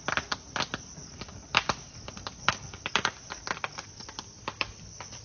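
Wood fire in a small roadside brazier crackling and popping with sharp, irregular cracks as it is fanned to roast corn cobs.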